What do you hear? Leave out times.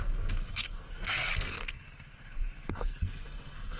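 Dirt bike engine heard from the rider's helmet, revving up and down along a trail.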